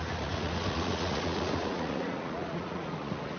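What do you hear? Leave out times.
Roller coaster train running along its track: a loud, steady rumble of wheels with rushing noise over it.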